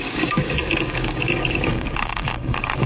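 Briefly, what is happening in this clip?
Handcycle rolling along a road, its frame and cables rattling, with several sharp clicks over a steady low rumble.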